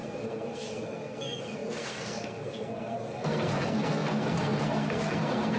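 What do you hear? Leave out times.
Large commercial planetary dough mixer running steadily, its motor humming with a few constant tones as it works the starter dough.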